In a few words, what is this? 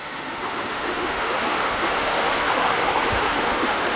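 waterfall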